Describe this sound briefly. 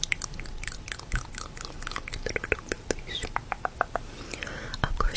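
Close-miked ASMR trigger sounds.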